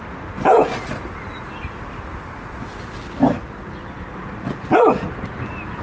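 Chocolate Labrador retriever barking in single barks: one about half a second in, a softer, lower one near the middle, and two more about a second apart near the end.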